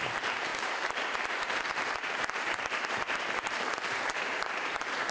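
Audience in a hall applauding, many people clapping steadily.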